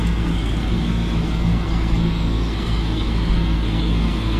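A motor vehicle's engine running steadily, a low drone that swells and eases every second or so.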